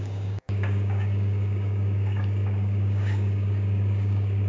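A steady low hum with a fainter higher overtone, broken by a brief dropout about half a second in.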